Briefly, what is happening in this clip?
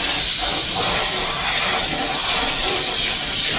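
Mr Hobby airbrush spraying white solvent paint: a hiss of air and paint in many short pulses as the trigger is worked.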